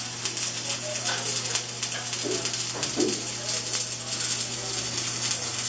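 Stick-welding arc crackling steadily as a seam is welded on a sheet-metal timbale cowbell, with a steady low hum underneath.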